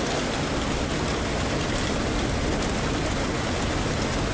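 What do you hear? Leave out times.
Heavy rain falling steadily: a dense, even hiss with many small drop ticks scattered through it.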